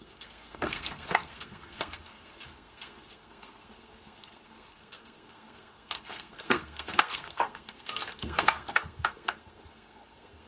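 Cats' claws catching and scraping on a mesh window screen, the screen rattling, with soft thumps as a cat climbs and drops back to the sill. The clicks and rattles come in irregular clusters, one about a second in and a longer, louder spell from about six to nine and a half seconds.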